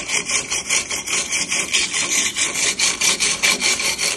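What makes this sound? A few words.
wire brush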